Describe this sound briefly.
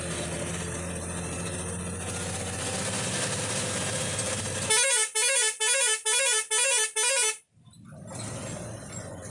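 Bus engine running steadily under load on a winding climb.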